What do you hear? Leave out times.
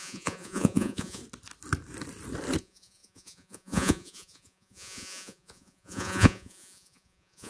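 Pocket knife blade slitting the packing tape and cardboard of a shipping box in short, separate tearing strokes with pauses between.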